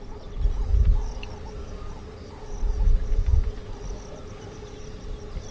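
Insects chirping in a steady, high, pulsing chorus over a steady low drone, with low rumbles about a second in and again around three seconds in.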